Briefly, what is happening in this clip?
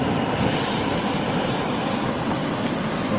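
Hand-held butane canister blowtorch hissing steadily as its flame singes the fur off squirrel carcasses.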